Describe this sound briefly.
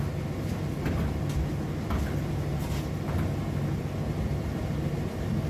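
Indesit IDC8T3 condenser tumble dryer running mid-cycle: a steady motor and drum hum, with irregular light knocks and clicks from the load tumbling in the drum.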